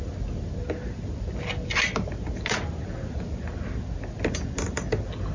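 Scattered small plastic clicks and rustles from washer-fluid tubing and retaining clips being handled and fitted along a wiper arm. One sharp click about two and a half seconds in is the loudest, and a run of lighter clicks follows a couple of seconds later.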